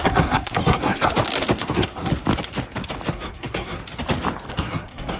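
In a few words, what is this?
horse hooves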